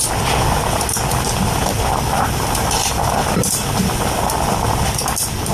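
Water boiling in a pot of instant noodles, with scattered light clicks and taps. In the second half, metal tongs knock against the pot as they stir and break up the noodle blocks.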